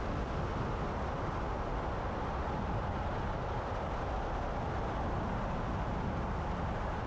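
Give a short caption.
Steady road noise of a car driving: tyre rumble and wind noise on the microphone, with a strong low rumble.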